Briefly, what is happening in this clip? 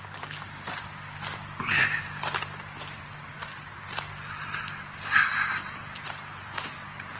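Footsteps of a person walking at a steady pace, over a steady low hum.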